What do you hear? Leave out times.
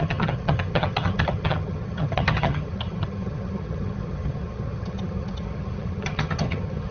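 Computer keyboard typing in short bursts of keystrokes.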